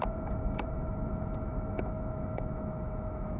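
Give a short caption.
Road and engine rumble heard inside a moving car's cabin.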